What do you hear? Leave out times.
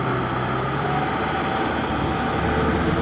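Kubota M6040SU tractor's diesel engine running under load as it drives a rotary tiller through a muddy rice paddy; its note wavers up and down with the load.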